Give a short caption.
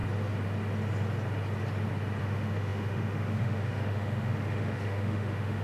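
Steady low mechanical hum over an even hiss of background noise, unchanging throughout: the ambient drone of a large stadium.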